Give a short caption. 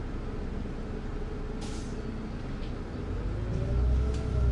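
Solaris Urbino 12 IV city bus under way: a steady low rumble, with a whine that rises and falls in pitch several times as the bus speeds up and slows.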